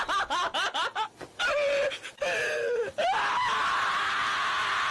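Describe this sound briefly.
A dog, a Shiba Inu type, screaming in rapid high-pitched rising-and-falling yelps while restrained on a vet's examination table, its paw being handled.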